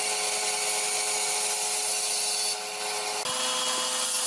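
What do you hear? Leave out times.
Band saw running and cutting through a thick softwood block, a steady motor hum with the blade sawing through the wood. The tone shifts abruptly several times.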